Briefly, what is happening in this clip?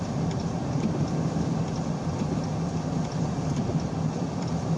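Steady car cabin noise while driving: engine and tyre-on-road drone with a low steady hum, heard from inside the car.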